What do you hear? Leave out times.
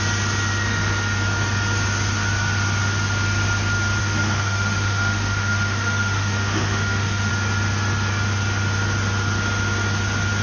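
Big-bag filling machine running as it fills a ton bag with powder: a steady machine hum, with a constant low hum under a steady higher whine.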